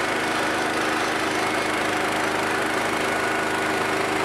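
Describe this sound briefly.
Woodland Mills portable bandsaw mill's gas engine idling.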